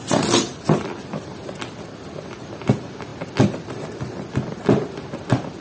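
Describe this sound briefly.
Folding hand fan with wooden ribs being flapped and swatted by a Maine Coon kitten: irregular light taps and clacks with a few louder swishes.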